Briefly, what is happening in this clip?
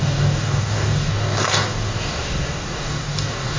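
A few light clicks and taps of tweezers and small parts on an open MacBook Pro A1278, as a flex-cable connector and a part are pressed into place.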